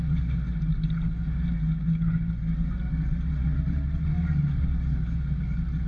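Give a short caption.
Motorcycle engine running steadily as the bike is ridden, its low note rising and falling a little with the throttle.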